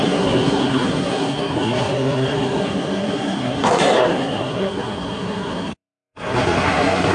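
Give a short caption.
Heavy farm diesel engines of a tractor and a combine harvester running steadily.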